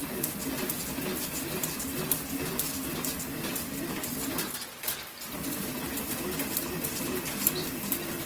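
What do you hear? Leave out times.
Louisville Slugger LXT composite fastpitch bat being rolled by hand through a bat-rolling machine to break it in: a steady low rumble of the rollers on the barrel with frequent small clicks.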